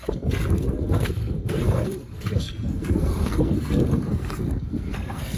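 Strong wind buffeting the microphone: a loud, gusting low rumble.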